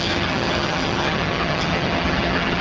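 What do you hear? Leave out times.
Refuse truck running with its hydraulics working as a Terberg bin lifter tips a wheelie bin over the rear hopper and lowers it.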